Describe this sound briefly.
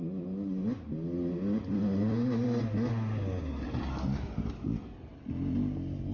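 Beta 300 RR Racing two-stroke enduro motorcycle riding hard across grass, its engine revving up and down repeatedly as the throttle is worked.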